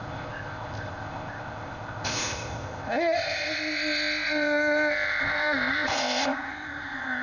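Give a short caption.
Fire engine leaving the station on a call.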